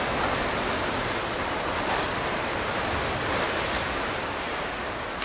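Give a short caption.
Steady wash of ocean surf on a rocky shore, with a few faint clicks.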